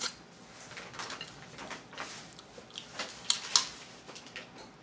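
Irregular clicks and crackles of Dungeness crab shell being picked apart by hand, with close-up eating sounds; two sharp clicks about three and a half seconds in are the loudest.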